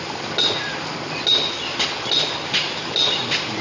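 A series of sharp, short metallic clinks, each with a brief high ring, coming at uneven intervals of roughly half a second to a second, over a faint steady hiss.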